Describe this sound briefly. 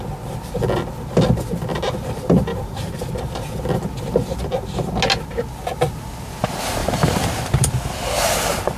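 Plastic clicks, knocks and rubbing from hands working the room-lamp housing in a car's overhead console.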